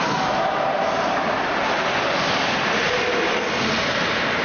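Steady noise of an ice hockey game in the rink: skates scraping on the ice mixed with faint distant voices.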